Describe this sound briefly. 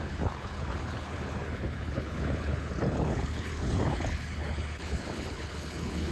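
Motorbike being ridden: a steady low engine drone with road and traffic noise.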